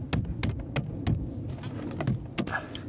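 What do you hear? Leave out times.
Plastic speaker cover being pressed and knocked into a car's rear interior trim panel as its clips snap in.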